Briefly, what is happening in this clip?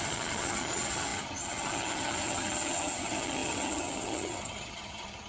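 Diesel engine of a light box truck straining to climb a steep muddy slope, running steadily under heavy load.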